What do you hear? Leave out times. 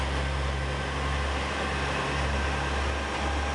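KiHa 47 diesel railcar's engines working under load as the two-car train pulls away and accelerates past, a whine climbing slowly in pitch as it gathers speed.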